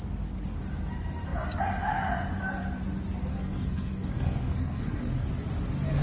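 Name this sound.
insect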